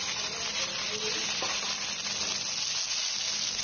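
Chopped okra sizzling in hot oil in a metal kadhai, just tipped in: a steady, even hiss.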